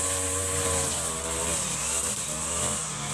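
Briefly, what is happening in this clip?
Brush cutter engine running as it cuts grass and weeds, its pitch rising and falling over and over as the load and throttle change.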